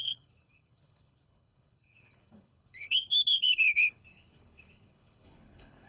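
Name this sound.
blue flycatcher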